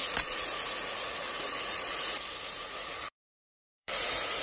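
Chopped tomatoes frying in oil in a steel pot: a steady sizzling hiss, with a few light clicks at the start. It drops out completely for under a second near the end, then resumes.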